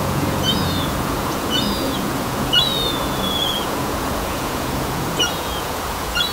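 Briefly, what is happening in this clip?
Small birds chirping and calling in short high notes throughout.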